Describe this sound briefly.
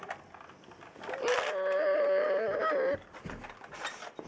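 A plastic toy car clatters as it is pushed by hand.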